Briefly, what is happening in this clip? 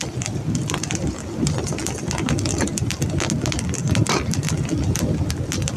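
Small brushwood fire crackling, with sharp irregular pops and the occasional rustle of dry twigs being handled and added.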